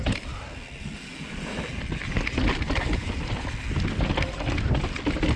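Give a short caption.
Mountain bike ridden fast down a rough dirt and rock trail: wind buffeting the action camera's microphone, with the tyres rolling over dirt and stones and the bike rattling and knocking over bumps.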